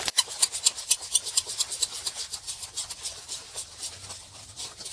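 Hand ratchet clicking quickly and evenly, several clicks a second, while backing out a throttle-body mounting bolt with a star (Torx) bit; the clicks thin out near the end.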